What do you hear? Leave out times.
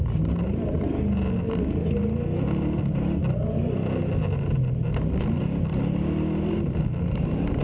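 Truck engine revving up and falling off again and again as it is driven hard through a dirt course, with a few sharp knocks.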